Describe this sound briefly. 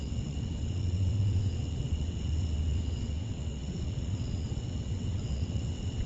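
A chorus of insects calling: a steady high-pitched trill.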